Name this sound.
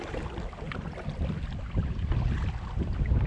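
wind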